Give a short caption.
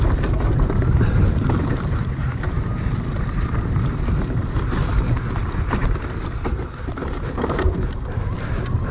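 Electric mountain bike ridden fast down a dirt forest trail: steady wind and tyre rumble with frequent rattles and knocks from bumps, and a faint motor whine that drifts up and down in pitch.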